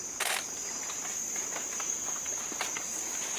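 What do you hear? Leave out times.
Bursts of camera shutter clicks over a steady high insect chorus.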